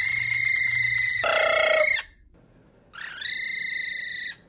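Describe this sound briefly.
Cockatiel calling.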